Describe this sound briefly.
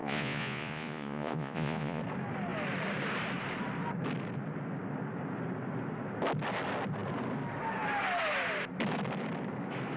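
Aerial bombing raid.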